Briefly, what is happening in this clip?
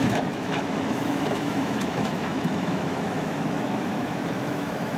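Caterpillar 320CL tracked excavator's diesel engine running steadily under load as it works its bucket, with a few knocks and scrapes of the bucket against earth and rock.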